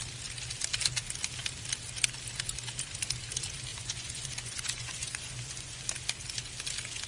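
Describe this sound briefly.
Falling snow pattering: a dense, irregular stream of tiny ticks and crackles, over a low steady hum.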